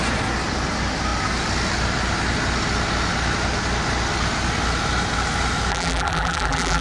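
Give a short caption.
Drilling rig machinery running at spud-in.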